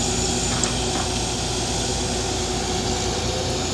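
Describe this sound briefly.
Heavy diesel engines of concrete mixer trucks and excavators running steadily at idle.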